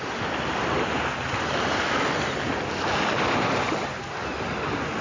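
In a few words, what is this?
ocean waves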